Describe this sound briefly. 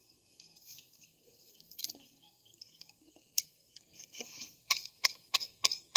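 Wooden pestle pounding salt in a terracotta mortar.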